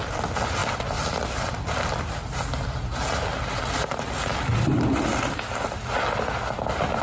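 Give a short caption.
Blue bubble wrap squeezed and crumpled by hand, its bubbles popping in dense, irregular crackles over the rustle of the plastic.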